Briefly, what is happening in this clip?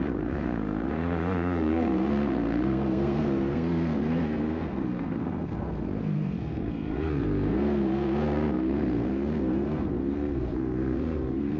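2019 Yamaha YZ250F motocross bike's single-cylinder four-stroke engine, revving up and down again and again as the throttle is worked through the laps.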